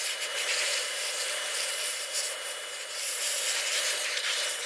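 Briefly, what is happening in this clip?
Hot-water pressure washer jet spraying on a backhoe's steel frame and loader arm, a steady hiss of spray and steam.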